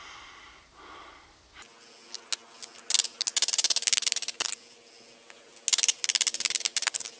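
A wooden block being levered apart with a hand tool, splitting along the grain: two bursts of rapid crackling and snapping as the fibres tear, each lasting about a second and a half.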